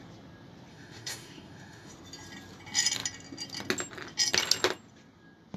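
Metal clinks and scrapes of tools and parts as an alternator is dismantled and its rotor worked out of the housing. They come in short clusters, about a second in, around three seconds in, and most loudly between four and five seconds.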